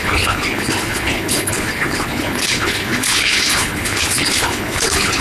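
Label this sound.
cat toy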